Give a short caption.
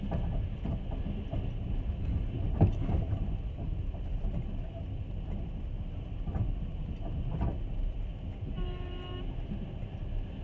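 A passenger train running, heard from on board.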